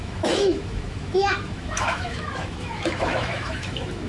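A young child's short high-pitched vocal sounds, with light water splashing in an inflatable paddling pool.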